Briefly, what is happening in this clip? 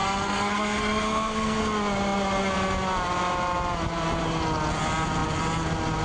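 A 125cc two-stroke kart engine heard onboard.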